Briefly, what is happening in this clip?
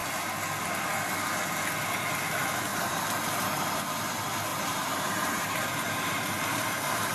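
Handheld gas blowtorch flame hissing steadily as it sears a thick beef rib steak in a wok, with the fat sizzling.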